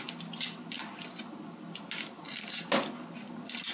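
An African grey parrot's beak making irregular sharp clicks and small crunches as it nibbles at a wooden chew toy, with one louder snap about three seconds in.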